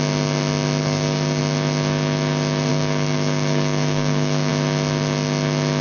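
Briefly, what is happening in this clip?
Steady electrical mains hum with a faint even hiss underneath, the noise floor of a cassette tape transfer playing on with no programme.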